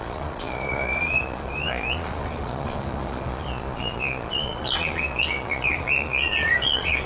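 White-rumped shama singing: a clear whistled note about half a second in, then from about halfway a quick run of varied, short whistled notes that grows louder toward the end.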